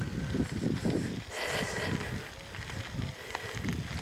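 Wind buffeting the microphone of a camera carried on a moving bicycle, an irregular low rumble mixed with the bicycle's tyres rolling over a gravel track.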